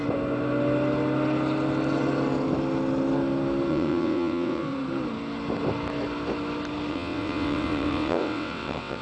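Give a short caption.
Lamborghini Gallardo's V10 engine at highway speed.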